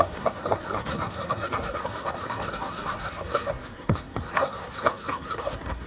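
Fine sandpaper glued to the end of a pencil, rubbed quickly back and forth in a rusted paint chip on a truck body: a soft, rhythmic scratching of about four strokes a second. The sanding scours out rust down to bare metal and flattens the edge of the surrounding paint.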